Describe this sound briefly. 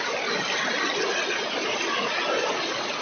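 Small waterfall rushing and splashing over sloping rock slabs, a steady rushing noise.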